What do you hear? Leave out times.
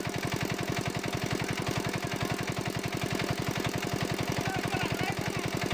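Small engine running steadily with a fast, even chug and no change in speed. It drives the pump that draws water out of the pond through the hose laid across the mud.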